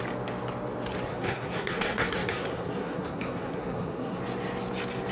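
Fillet knife sawing and scraping through the flesh of a partly frozen jack crevalle, a faint scratchy rubbing with a few light clicks, more of them about two seconds in and a sharper one near the end. The frozen flesh makes the cut slow and hard. A faint steady hum sits underneath.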